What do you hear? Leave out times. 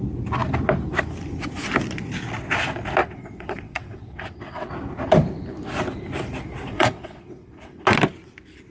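Plastic clicks and knocks as a car's rear light cluster is worked loose from its mounting clips.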